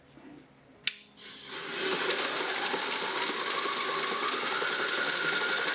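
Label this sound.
band saw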